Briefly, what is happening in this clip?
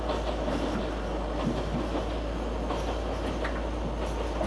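Oigawa Railway Ikawa Line train running, with the steady rumble of wheels on rail.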